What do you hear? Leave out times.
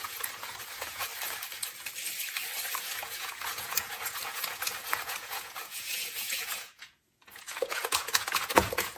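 Wire balloon whisk beating eggs and sugar in a bamboo bowl: fast, continuous scraping and ticking of the wires against the bowl and through the liquid.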